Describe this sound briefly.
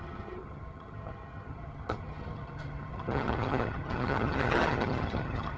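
Solaris Urbino 18 articulated city bus under way, heard from inside: a steady low engine and road rumble.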